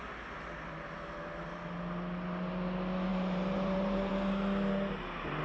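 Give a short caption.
Porsche 996 GT3's naturally aspirated 3.6-litre flat-six pulling under load, revs slowly climbing over a steady rush of road noise.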